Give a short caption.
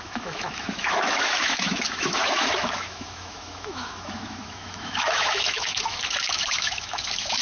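Shallow river water splashing and sloshing as hands rummage along the riverbed and wader-clad legs shift in the water. There are two bouts.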